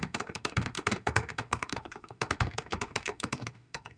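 Rapid typing on a computer keyboard: a quick, steady run of key clicks with a brief pause near the end.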